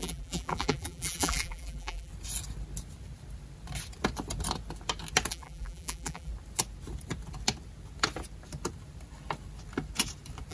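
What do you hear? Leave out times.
A sheet of origami paper being folded and creased by hand: an irregular patter of small paper crackles and rustles, with sharper clicks here and there.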